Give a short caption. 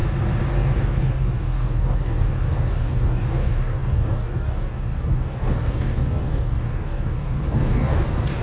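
Small fishing boat's engine running steadily with a constant low hum, with water washing along the hull as the boat moves.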